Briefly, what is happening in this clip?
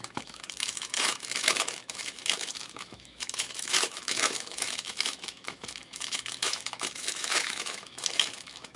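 Wrappers of 2023 Panini Prizm No Huddle football card packs being torn open and crinkled, with cards being handled, in irregular rustling bursts.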